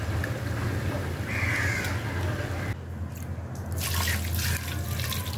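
Spiced chicken sizzling in a clay pot as it is stirred with a wooden ladle. About three seconds in, water is poured from a bowl and splashes into the pot for a couple of seconds. A steady low hum runs underneath.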